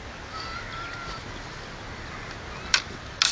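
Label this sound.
fighting sticks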